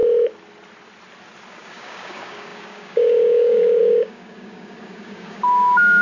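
Telephone call tones: a steady ringback tone sounds twice, about a second each, with faint hiss between. Near the end come three short beeps, each higher than the last, the special information tone that comes before a number-not-in-service recording.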